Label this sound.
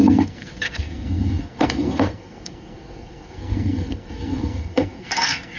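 utility knife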